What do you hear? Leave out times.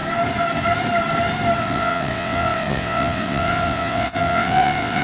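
Road bike tyres spinning on the drums of a set of cycling rollers: a steady whine that wavers gently in pitch, over a low rumble.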